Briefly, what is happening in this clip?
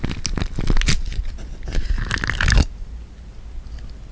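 Clear slime filled with small clear cube-shaped bits being handled.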